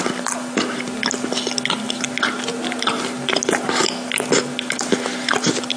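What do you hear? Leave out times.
Close-up sounds of a man eating spaghetti with a fork: chewing and wet mouth sounds with frequent small sharp clicks and scrapes of the fork against the plate, over a steady low hum.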